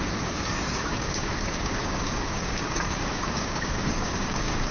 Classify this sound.
Soundscapes > Nature